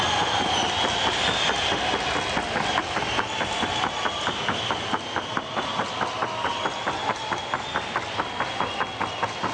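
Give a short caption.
Hoofbeats of a Colombian trote y galope horse trotting on a wooden sounding board: a fast, even, clattering rhythm that runs on without a break.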